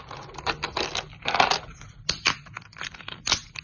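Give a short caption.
Thin, crunchy soap plates being snapped and broken between the fingers: a run of irregular crisp cracks and crackling crunches.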